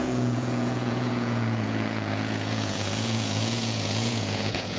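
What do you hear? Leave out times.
DAF truck's diesel engine working at full load as it drags a truck-pulling sled.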